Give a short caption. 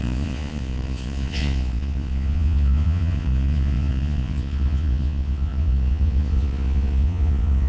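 Heavy diesel engines of a dump truck and a wheel loader running, a steady deep rumble that swells and eases.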